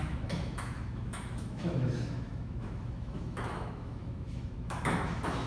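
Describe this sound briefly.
Table tennis rally: a ping-pong ball clicking off paddles and the table. It starts with a few scattered hits.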